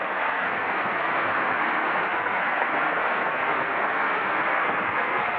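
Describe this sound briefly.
Large audience applauding, a dense, steady clapping that holds at full strength.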